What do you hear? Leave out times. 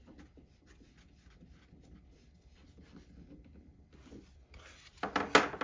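Hands assembling a laser-cut wooden tray with 3D-printed standoffs and screws: rubbing, scraping and small clicks of the parts.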